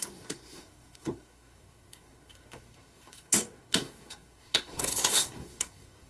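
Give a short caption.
Metal hand tools and parts being handled: irregular sharp clanks, clinks and rattles scattered throughout, some single and some in quick clusters.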